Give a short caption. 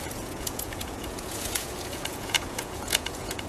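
Beaver gnawing a felled tree trunk, its incisors biting off wood in irregular cracks and scrapes.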